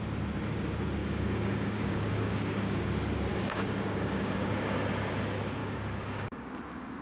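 A slowpitch softball bat striking a pitched softball once, a single sharp crack about three and a half seconds in, over a steady low rumble that cuts off abruptly near the end. Another crack of bat on ball comes right at the very end.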